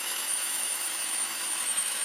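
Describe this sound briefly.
Chicago Electric SDS rotary hammer drill (Harbor Freight #69274) hammer-drilling into a concrete wall: loud, steady drilling with a high, constant motor whine.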